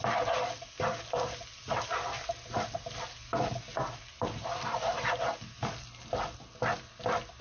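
Wooden spatula stirring instant noodles and diced bacon in a frying pan, scraping and knocking against the pan in irregular strokes, over the sizzle of the food frying.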